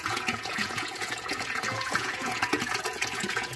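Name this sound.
pouring liquid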